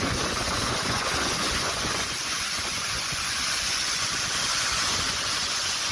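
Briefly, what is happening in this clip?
Heavy monsoon rain hissing steadily, with strong gusting wind buffeting the microphone.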